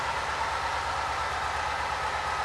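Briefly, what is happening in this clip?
A few faint clicks.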